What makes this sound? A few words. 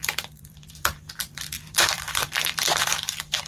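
foil wrapper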